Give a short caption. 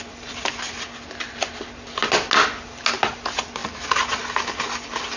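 Paper packaging of a mini skein of yarn being opened by hand: a few sharp snaps and tears.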